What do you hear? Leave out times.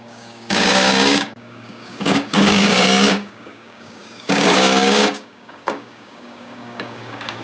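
Cordless drill/driver driving wood screws into a pine tabletop, running in about a dozen short bursts with pauses between them, its motor whine wavering as each screw bites.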